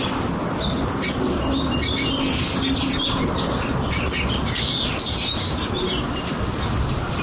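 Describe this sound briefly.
American goldfinches twittering: many short, high chirps in loose clusters, over a steady low background rumble.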